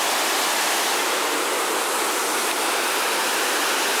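Waterfall and whitewater rapids pouring over rock ledges: a steady, very loud rushing of water.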